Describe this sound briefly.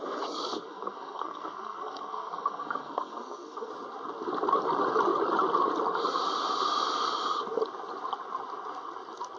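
Scuba diver's exhaled breath bubbling out of the regulator, recorded underwater.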